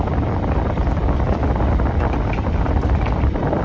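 Steady low rumble and hiss of road and engine noise inside a moving car's cabin.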